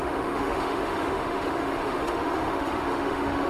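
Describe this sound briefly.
Pot of broth boiling hard on an induction cooktop, with the cooktop's cooling fan humming steadily.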